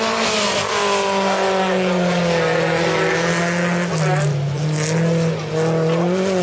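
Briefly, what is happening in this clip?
Folkrace car's engine running hard at high revs.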